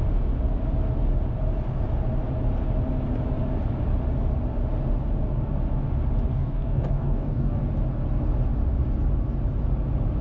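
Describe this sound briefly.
Car driving at road speed, heard from inside the cabin: a steady rumble of tyre and engine noise with a faint constant hum.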